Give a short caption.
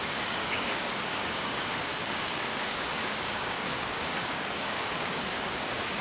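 Steady outdoor background hiss under leafy trees.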